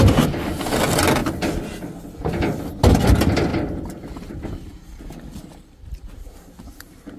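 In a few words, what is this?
shovel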